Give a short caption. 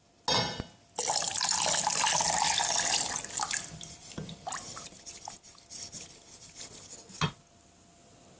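Liquid poured from a glass cup into a stainless steel saucepan.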